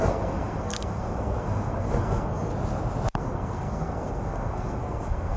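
Steady low outdoor rumble with some hiss, cutting out for an instant a little past halfway.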